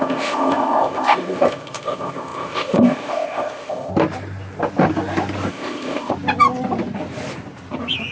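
Hens clucking softly in a coop, broken by several sharp knocks, the loudest about two and a half seconds in, and a brief high-pitched call near the end.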